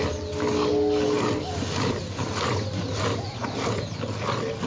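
Milk squirting into a steel bucket in quick rhythmic streams as a cow is milked by hand. A steady held tone sounds for about a second near the start.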